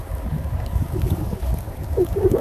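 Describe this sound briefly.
Low, irregular rumble of wind buffeting the phone's microphone while moving across snow.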